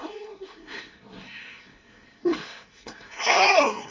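A man laughing hard in breathless, wheezing bursts, the loudest burst near the end.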